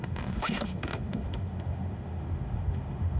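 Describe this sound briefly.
Handling noise from a live king crab being lifted out of a styrofoam cooler of crushed ice.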